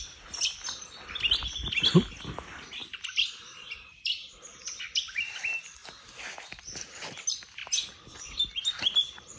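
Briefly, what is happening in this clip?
Outdoor birdsong: many small birds chirping and calling, with short overlapping notes throughout.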